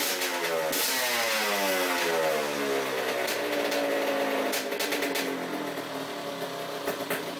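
Honda CR85R 85cc single-cylinder two-stroke motocross engine running on the stand, blipped once about a second in, with sharp pops scattered through it. Its revs then sink slowly and it stops a little after seven and a half seconds in.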